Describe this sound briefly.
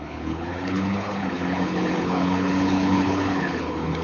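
Lawn mower engine running.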